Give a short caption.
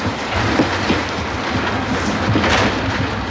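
Railway wagon rolling on the rails: a steady low rumble with irregular knocks and rattles.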